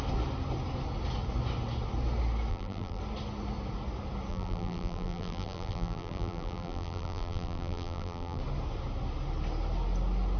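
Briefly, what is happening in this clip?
Citybus double-decker bus under way, heard on board: steady engine and drivetrain drone whose pitch rises and falls as the bus speeds up and slows.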